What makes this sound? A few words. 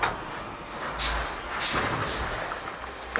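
garbage truck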